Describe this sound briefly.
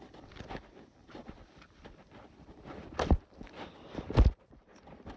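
Footsteps crunching through dry ground litter.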